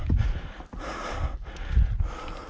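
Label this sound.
breathing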